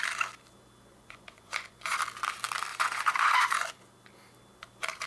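Coarse, salt-like sand being spread out in a miniature zen garden tray: gritty crunching and scraping in bursts, the longest starting about two seconds in.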